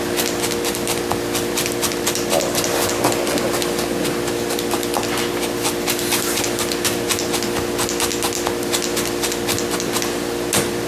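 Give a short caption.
A felting needle being jabbed repeatedly into wool over a burlap-covered felting pad: faint, rapid, irregular ticks, with a steady low hum underneath.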